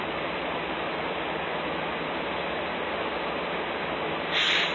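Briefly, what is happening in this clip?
Steady, even rushing noise with no clear pitch.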